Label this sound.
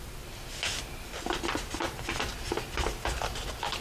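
felt handling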